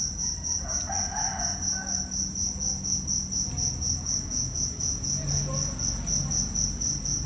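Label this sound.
insect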